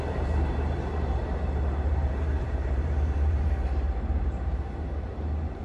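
Long Island Rail Road trains running through the station: a steady low drone under the rumble of wheels on rails, easing off a little near the end.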